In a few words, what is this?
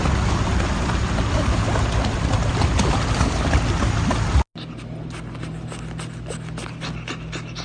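dog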